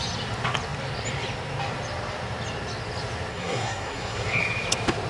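Outdoor ambience: a steady low background rumble with faint bird calls. A short, high, even whistle sounds about four and a half seconds in.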